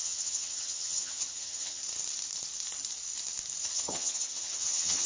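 Chopped onions and cumin seeds sizzling in hot oil in an aluminium kadai, a steady frying hiss with scattered sharp ticks.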